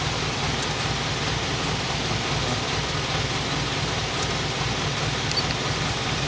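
Manlifter truck's engine idling steadily, a low even hum.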